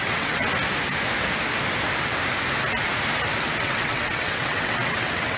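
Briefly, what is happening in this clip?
A tall waterfall plunging into its pool.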